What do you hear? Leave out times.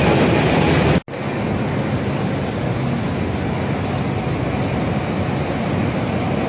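Steady wash of outdoor city noise in the rain: distant traffic and rainfall blending into an even hiss.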